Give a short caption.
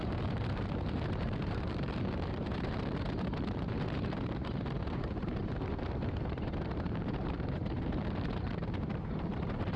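Caterham Super Seven JPE's 2-litre VX four-cylinder engine heard from the open cockpit at speed, under heavy wind buffeting on the microphone.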